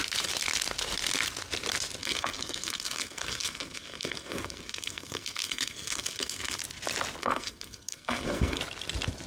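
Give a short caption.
Blocks of dyed gym chalk being squeezed and broken apart by hand, crumbling with dry crunches and sharp crackles in irregular bursts.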